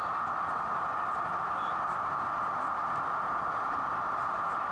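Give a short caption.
Steady engine drone from an OO gauge model locomotive's sound decoder, played through its small speaker; it stays even and loud throughout.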